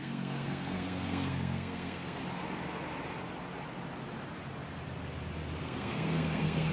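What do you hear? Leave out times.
Street traffic.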